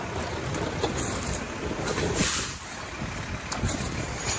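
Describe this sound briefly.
Mack LR rear-loader garbage truck at work: the diesel engine runs steadily under frequent clanks and knocks of collection work.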